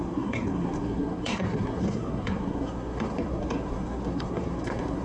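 Black plastic slotted spoon tapping and scraping against a plate and the Instant Pot's stainless steel inner pot: a scattering of light, separate clicks and knocks, the loudest a little under one and a half seconds in.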